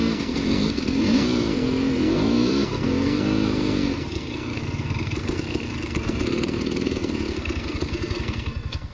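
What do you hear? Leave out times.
KTM dirt bike engine ridden slowly over a rocky trail.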